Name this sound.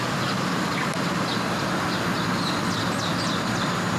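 ambience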